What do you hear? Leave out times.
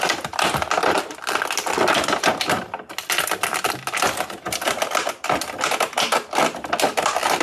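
Stiff clear plastic toy packaging being handled and pried open by hand: continuous rapid crackling and clicking, with a few brief pauses.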